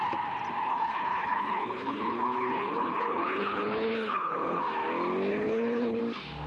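Turbocharged Mercedes-Benz 190E sliding sideways on a race track, its tyres squealing steadily while the engine revs rise and fall with the throttle. About six seconds in, the squeal fades and a low steady drone takes over.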